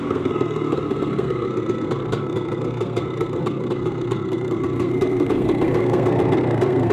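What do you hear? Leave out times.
1981 Husqvarna 430CR's single-cylinder two-stroke engine.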